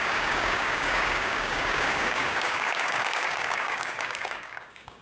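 Audience applauding, a dense steady clapping that thins into a few separate claps and dies away about five seconds in.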